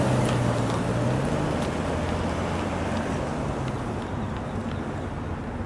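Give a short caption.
An SUV driving slowly past close by.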